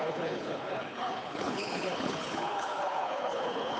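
Overlapping voices echoing in a large sports hall, with scattered thuds. A thin steady high tone comes in about halfway through.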